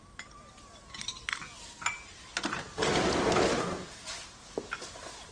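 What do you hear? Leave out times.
Dishes, glass and cutlery clinking as they are handled.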